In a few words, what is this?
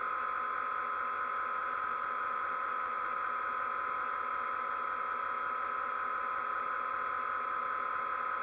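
drone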